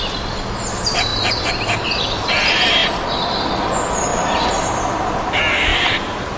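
Crows cawing twice, a few seconds apart, with short high chirps and clicks from other birds in between.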